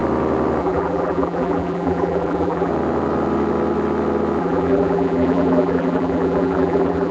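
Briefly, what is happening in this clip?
Paramotor engine and propeller running steadily.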